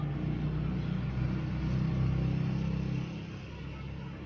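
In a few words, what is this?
vehicle engine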